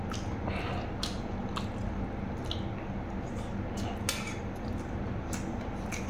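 Close-miked eating: wet chewing and mouth clicks at an irregular pace, with a spoon now and then touching a metal plate, over a steady low hum.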